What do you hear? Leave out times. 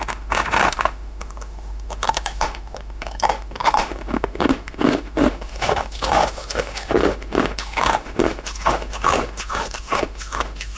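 Hard ice cubes being bitten and chewed: a dense, irregular run of sharp crunching cracks as the cubes break apart between the teeth.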